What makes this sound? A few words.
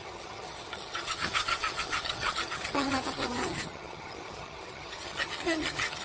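blade sharpening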